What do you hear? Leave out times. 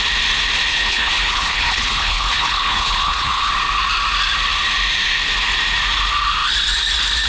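Racing kart engine running hard at racing speed, heard onboard, its note rising and falling a few times through the corners.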